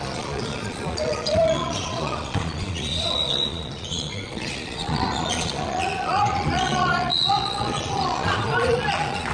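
Basketball bouncing on a hardwood gym floor, with short high sneaker squeaks and players' voices calling out in the second half, all echoing in a large gym hall.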